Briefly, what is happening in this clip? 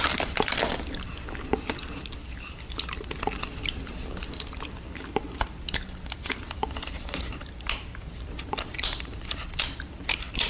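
Candy wrappers and plastic packaging crinkling and tearing close to the microphone, mixed with crunching and chewing of candy.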